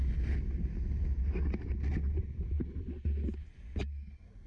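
Wind buffeting a helmet-mounted camera's microphone during a parachute descent: a steady low rumble with a few sharp knocks, easing off a little near the end.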